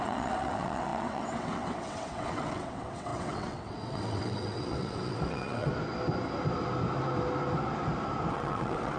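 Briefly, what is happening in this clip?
Melbourne trams running through a stop.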